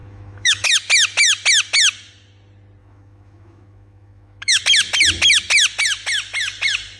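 Indian ringneck parakeet giving angry, harsh repeated calls in two rapid bouts of about four notes a second, each note sliding down in pitch: a short burst of about six notes, a pause, then a longer burst of about ten.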